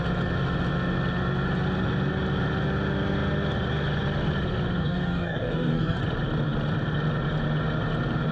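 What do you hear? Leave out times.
Race car engine running hard under racing load, heard from inside the cockpit, its pitch rising and falling slightly as the throttle changes through the turns.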